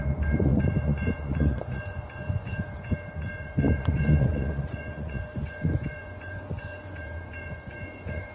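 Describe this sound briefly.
Diesel freight train led by TasRail TR class locomotives approaching from a distance, its low rumble mixed with irregular gusts of wind buffeting the microphone. A steady high-pitched ringing tone sounds throughout.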